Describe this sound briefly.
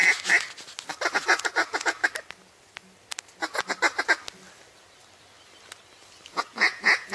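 Duck call blown in mallard hen quacks.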